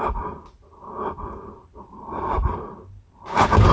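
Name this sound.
breathing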